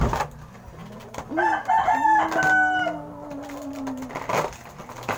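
A rooster crowing once, a pitched call of about two seconds that ends on a long held note, with a lower steady tone lingering after it. A few brief crinkles from a foil balloon being handled, near the start and again near the end.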